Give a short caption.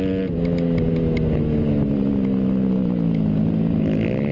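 Honda CRF450R's single-cylinder four-stroke engine running hard under the rider, revving up and dropping back again and again as the dirt bike accelerates and shifts along the trail.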